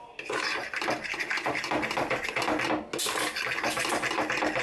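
Metal fork whisking barbecue sauce in a plastic bowl: rapid scraping and ticking of the tines against the bowl. It starts about half a second in, with a short break about three seconds in.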